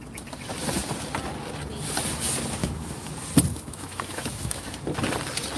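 Black plastic trash bags rustling and crinkling as they are grabbed and shifted, with scattered small clicks and one sharp knock a little past halfway.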